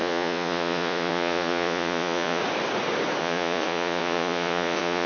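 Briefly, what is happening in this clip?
Steady, even rushing outdoor ambience.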